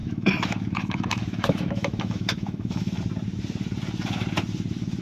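A small engine running steadily in the background, with several sharp clicks from a plastic dropper bottle being handled and squeezed, the loudest about half a second in.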